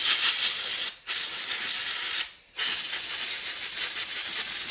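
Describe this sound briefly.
Compressed-air blow gun blasting water off a freshly washed black-powder revolver part.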